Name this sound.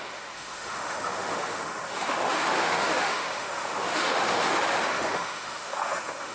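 ocean waves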